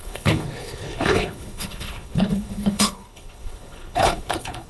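Metal kettle and cookware knocking and clinking: four separate knocks about a second apart, the sharpest about three seconds in.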